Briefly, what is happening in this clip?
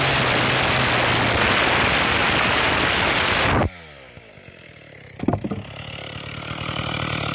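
Sachs-Dolmar 51 cc two-stroke chainsaw running hard in rock-hard red box eucalyptus.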